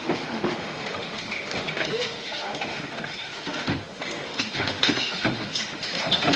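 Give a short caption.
Dining-hall noise of many people eating together: an indistinct murmur of voices, with spoons clinking and scraping against bowls.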